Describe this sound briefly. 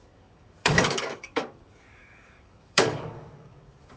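A string of sharp metallic bangs and clangs, as of scrap car bodywork being struck.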